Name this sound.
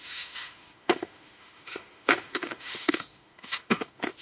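bird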